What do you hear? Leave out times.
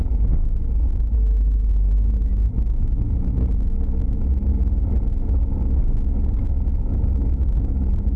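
Spec Miata's four-cylinder engine running hard on track, heard on board the car.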